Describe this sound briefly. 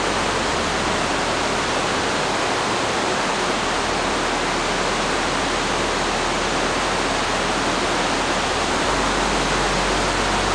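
Steady rush of water in a rock tunnel, with spring water streaming down from the roof and running over the floor.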